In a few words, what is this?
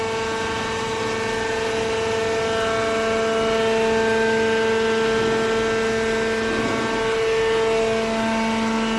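hydraulic baler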